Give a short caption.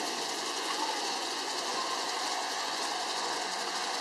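Large-scale model train running along its track, a steady whirring of the small electric motor and wheels on rail.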